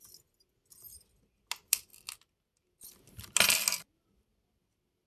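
A handful of small metal rings clinking and jingling together in a hand, in several short bursts, the loudest and longest about three and a half seconds in.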